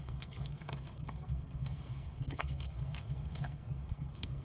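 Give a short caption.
Paper-crafting handling sounds: short light clicks and a few soft rustles as cardstock pieces and a sheet of foam adhesive dimensionals are handled and the dots pressed onto a card piece, over a low steady hum.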